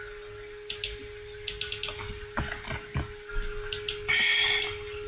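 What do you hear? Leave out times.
Scattered computer mouse clicks, some single and some in quick runs, over a faint steady hum.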